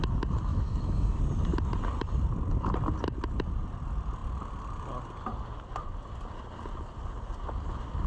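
Mountain bike ridden along a dirt trail: wind rumbling on the microphone, with sharp rattles and knocks from the bike scattered through it, thickest in the first half.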